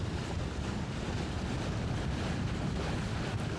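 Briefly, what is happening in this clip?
Wind buffeting the microphone over the rush of water along the hull of a sailboat underway.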